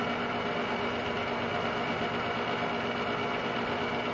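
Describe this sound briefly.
Technicolor 810 8mm film-loop cartridge projector running steadily: a continuous mechanical whir of its motor, fan and film transport, with several steady hum tones and no change in level.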